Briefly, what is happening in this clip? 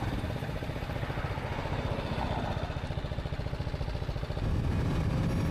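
Motorcycle ridden through town, heard from the rider's position: a steady engine rumble mixed with wind noise on the microphone.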